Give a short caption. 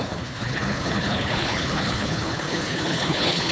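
Slow heavy traffic with a steady engine rumble from big diesel trucks carrying heavy equipment, mixed with motor scooters passing.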